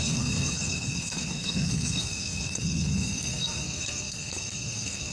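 Crickets chirping in a steady high trill, with a few faint clicks and a low, indistinct murmur beneath.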